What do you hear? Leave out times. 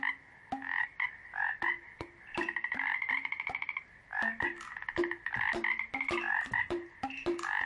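A chorus of frogs croaking.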